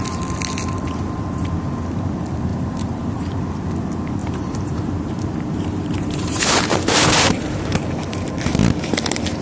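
A dog crunching and chewing biscuits, with a louder burst of noise about six and a half seconds in and a few sharp clicks near the end.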